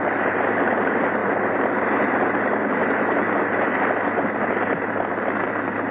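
A large audience applauding at length, heard as a dense, muffled roar of clapping on an old, low-fidelity recording with a steady low hum beneath it.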